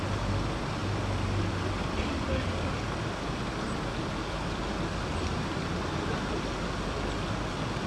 London Borough of Tower Hamlets, UK - behind iron works walk towards canel by Olympic site
London, Greater London, UK, March 2012